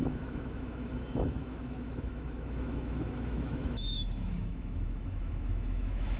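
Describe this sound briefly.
Steady engine hum and road rumble heard from inside a moving vehicle in traffic.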